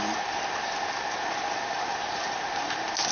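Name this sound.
marker on paper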